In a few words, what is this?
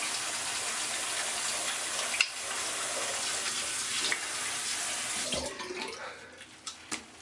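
water tap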